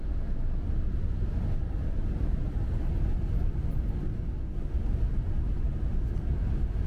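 Inside a motorhome's cab at highway speed: the steady low rumble of the engine and the tyres on a wet road.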